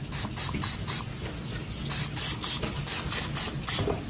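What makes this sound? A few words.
spray can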